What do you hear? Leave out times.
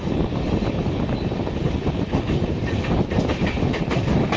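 Passenger train running, heard on board: a steady rumble of wheels and wind.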